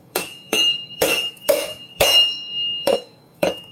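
Chinese cleaver striking a whole coconut to crack the hard shell open: about eight sharp strikes, roughly every half second, each leaving a high metallic ring from the blade.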